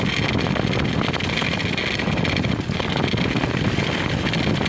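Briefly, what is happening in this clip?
Loud, steady rush of wind buffeting the microphone, mixed with the rumble of the ice sailer's runners on the ice at speed.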